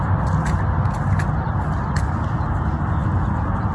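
Footsteps on a concrete sidewalk, a few soft irregular steps, over a steady background noise.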